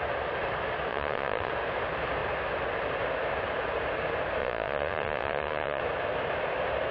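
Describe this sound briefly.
Avro Vulcan's Rolls-Royce Olympus turbojets running at a steady setting during a ground engine test, a continuous loud rushing roar with no change in level.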